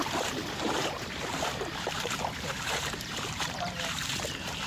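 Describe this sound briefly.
Water splashing and sloshing in many quick, irregular strokes.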